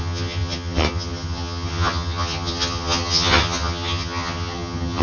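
McDonald's chicken roll being bitten into and chewed, with crinkling of its paper sleeve: scattered small crunching clicks and crackles.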